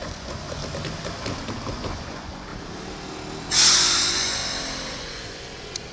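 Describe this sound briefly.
A low rumble builds and fades.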